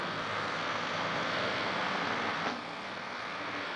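Super stock pulling tractor's engine idling loudly and steadily at the starting line, with a deep, even hum.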